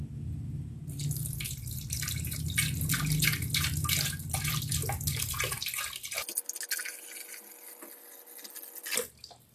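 Water being filled into a small glass aquarium, splashing over the stones and against the glass. It starts suddenly and is loud for about six seconds, then goes quieter for a few seconds before stopping.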